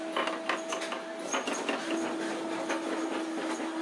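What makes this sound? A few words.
factory machinery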